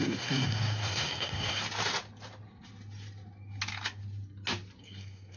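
Plastic packaging bag crinkling and rustling for about two seconds as a shoulder strap is pulled out of it, then a few light clicks and one sharp click about three-quarters of the way through as the strap's clip is handled.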